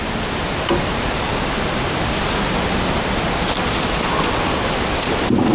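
Steady even hiss with a single sharp click about half a second in, a few light clicks later, and a stronger low knock near the end, from a caught fish and tackle being handled in an aluminium jon boat.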